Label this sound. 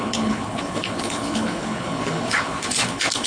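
hand tool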